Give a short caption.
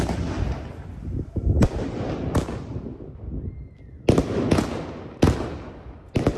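Fireworks exploding.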